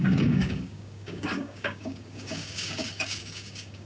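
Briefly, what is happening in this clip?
Objects being handled close to the microphone.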